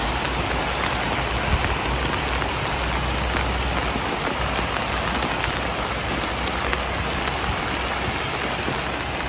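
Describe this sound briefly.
Steady rain falling and pattering on surfaces, with single drops ticking now and then and a low rumble that comes and goes.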